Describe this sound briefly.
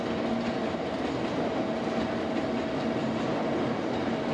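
JR Kyushu electric commuter train running past the station platform: a steady, loud rumble of wheels on rails, with some clicking over rail joints.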